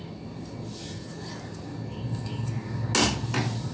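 A utensil knocks once sharply against a mixing bowl about three seconds in, with a smaller tap just after, as curd is added to the mutton marinade.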